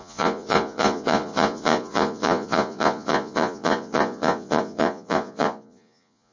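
Hammer tapping on a metal tube held over a ball bearing, driving the bearing onto a Boxford lathe drive shaft. About twenty sharp, evenly spaced taps, roughly three a second, stopping just before the end.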